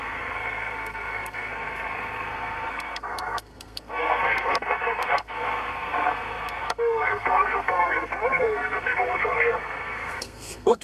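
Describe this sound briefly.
CB radio receiver on 27 MHz playing band-limited hiss with garbled voices coming through it, while the radio is retuned and switched to LSB single sideband. It sounds like searching for the other station. A few clicks and brief dropouts are heard as the settings change.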